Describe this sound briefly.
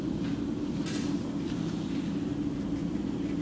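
A steady low hum in the room.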